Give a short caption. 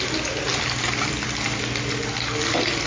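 Breaded potato-and-egg kababs shallow-frying in hot oil in a frying pan: a steady sizzle full of quick crackles and pops.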